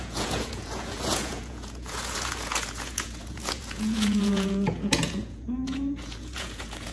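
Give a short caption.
Plastic packaging crinkling and rustling in irregular crackles as small items are unwrapped by hand.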